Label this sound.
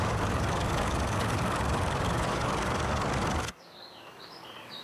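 crowd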